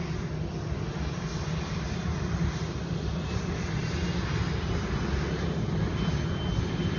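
McDonnell Douglas MD-83's two rear-mounted Pratt & Whitney JT8D turbofans running at the runway end, a steady jet rumble that slowly grows louder as they spool up for takeoff. A thin high whine comes in near the end.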